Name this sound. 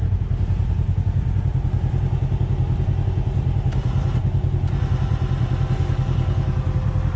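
buggy engine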